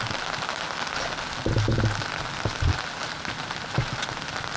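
Outdoor background noise: a steady crackling, rain-like hiss, with a few dull thumps about two seconds in and a sharp tap at about four seconds.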